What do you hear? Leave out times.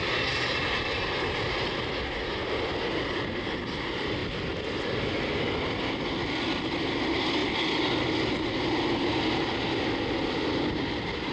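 Boeing 777-300ER's GE90-115B turbofan engines running at taxi power as the jet taxis: a loud, steady jet rumble with a high thin whine on top.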